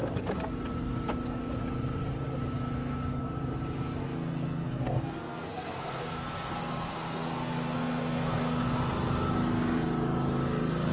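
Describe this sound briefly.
Small gasoline engine of a hydraulic rescue tool's power unit running steadily, driving the Jaws of Life during a vehicle extrication.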